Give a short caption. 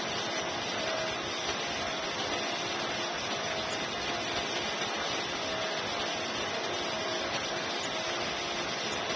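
Steady rushing of water with a constant mechanical hum underneath, the sound of a pump circulating water through a stingray pool.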